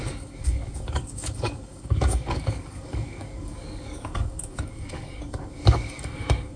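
Irregular light clicks and knocks, with a few dull low thumps, as kitchen items are handled on a work surface.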